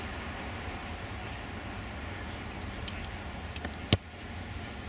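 A rugby ball kicked off a tee in a place kick: one sharp impact of the boot on the ball about four seconds in.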